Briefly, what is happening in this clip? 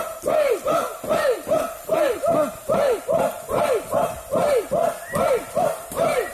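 A group of men chanting a rhythmic war cry in unison.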